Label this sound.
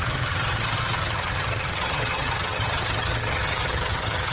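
tractor engine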